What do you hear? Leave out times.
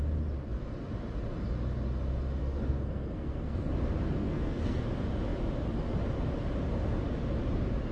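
A car driving along a city street: a steady engine and tyre drone.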